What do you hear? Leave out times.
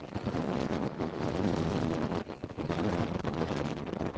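Wind rushing over the microphone at downhill longboarding speed, over the rolling rumble of urethane skateboard wheels on asphalt, with many small clicks and knocks.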